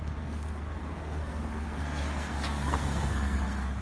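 Steady low rumble of road traffic, a little louder in the second half.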